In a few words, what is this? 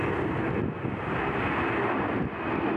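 jet airliner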